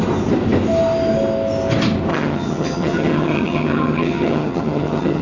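KiHa 220 diesel railcar running along the track, wheels clattering over rail joints, with sharp clicks about one and a half seconds in and near the end. A thin steady tone sounds for about a second and a half early in the run.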